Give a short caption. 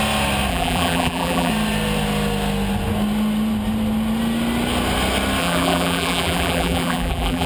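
AMC Javelin AMX race car's engine at racing speed, heard from inside its stripped cockpit: loud and continuous.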